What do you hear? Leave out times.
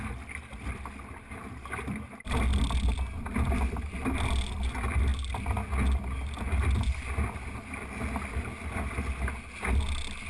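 Water rushing and splashing along the hull of an Optimist sailing dinghy under way, with wind buffeting the boat-mounted microphone in a low rumble.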